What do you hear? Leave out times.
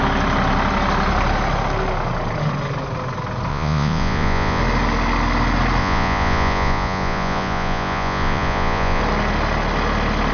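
Diesel engine of a 2005 New Holland TC30 compact tractor running steadily as the tractor drives and lifts its front loader. The engine speed rises and falls a few times.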